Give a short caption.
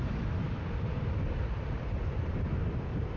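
Low, steady rumble of a Boeing 787 Dreamliner's jet engines as it climbs away after takeoff, mixed with wind buffeting the microphone.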